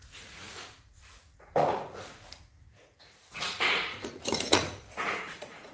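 Metal tools and engine parts clinking and knocking as they are handled and fitted at an open motorcycle engine case: one sharp knock about one and a half seconds in, then a quick run of clinks and clatter a couple of seconds later.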